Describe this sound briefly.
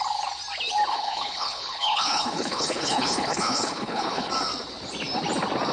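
Swamp wildlife soundscape: many short bird chirps and calls over a steady high-pitched drone.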